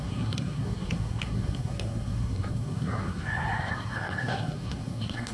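A rooster crows in the background about halfway through, one long wavering call, and starts to crow again near the end. Sharp clicks of a kitten crunching dry kibble come through between, over a steady low rumble.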